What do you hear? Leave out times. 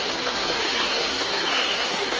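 Nature-sounds background track.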